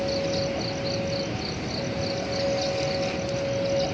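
Insects chirping in a steady rhythm, about four short high chirps a second, over a faint steady tone that breaks off and comes back every second or two.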